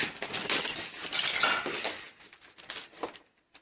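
Footsteps crunching and clinking over rubble and broken debris, busy for about the first two seconds and then thinning to a few scattered clicks.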